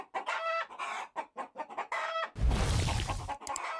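A chicken clucking in a quick run of short, repeated calls. About two and a half seconds in, a loud burst of noise with a heavy low end takes over for about a second, followed by a couple of sharp clicks.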